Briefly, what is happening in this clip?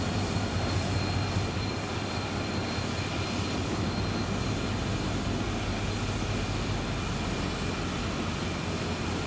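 GM diesel shunting locomotive, an NIR 111 Class, running with a steady low engine throb as it moves along the track.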